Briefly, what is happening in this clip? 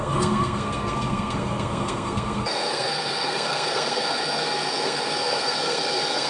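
Metal lathe running with the workpiece spinning in the chuck.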